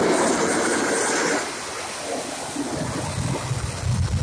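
Jet truck's jet engine at full thrust with flame shooting from the stack: a loud, even roar that starts abruptly and drops to a lower rumble about one and a half seconds in as the truck pulls away.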